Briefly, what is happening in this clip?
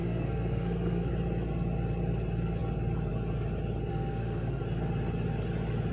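A motor vehicle's engine running steadily: a constant low rumble with no revving, holding its level for the whole stretch.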